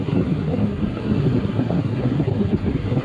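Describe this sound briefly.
Steady, loud low rushing noise of moving air on the microphone.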